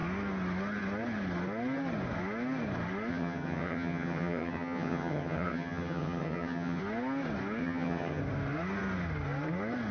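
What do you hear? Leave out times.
Polaris 850 two-stroke mountain snowmobile engine revving hard.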